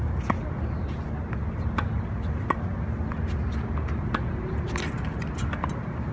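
Tennis balls struck with a racket and bouncing on a hard court: sharp pops every second or two, the loudest about half a second in, near the middle and near the end, over a steady low rumble.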